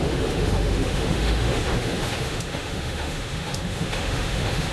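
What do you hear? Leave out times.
Steady rain falling on leaves and puddles.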